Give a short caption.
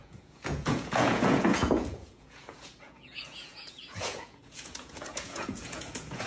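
Two Belgian Malinois dogs playing.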